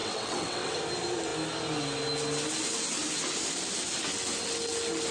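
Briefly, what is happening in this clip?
Bissell CleanView bagless upright vacuum running over a plush rug, its motor whine dipping and rising in pitch as it is pushed and pulled.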